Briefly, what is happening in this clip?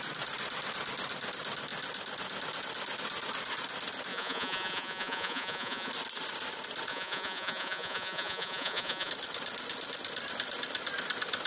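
Home-made drink-can Stirling engine running.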